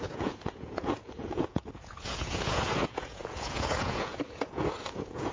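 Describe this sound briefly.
A person biting and chewing chunks of packed powdery ice: a dense run of crisp crunches and crackles in bursts, with short pauses between bites.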